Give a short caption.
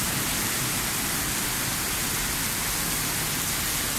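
Heavy rain pouring down onto a paved street in a downpour, a steady, even rush of water.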